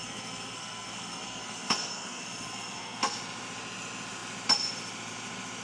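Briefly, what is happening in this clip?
Backhoe loader engine running steadily.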